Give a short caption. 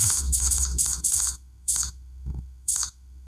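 Fingertip taps on a smartphone touchscreen.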